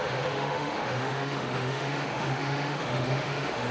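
Heavy diesel semi-truck engine held hard and steady during a smoky tire burnout: a steady low drone with a noisy rush over it.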